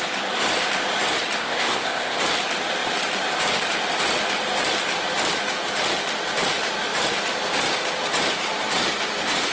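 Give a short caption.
Stahl T36 buckle folding machine running, feeding and folding paper sheets.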